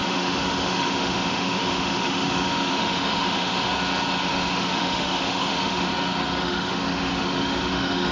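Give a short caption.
Vertical lathe running with a steady motor and gearbox hum as its tool cuts a groove into a large steel ring.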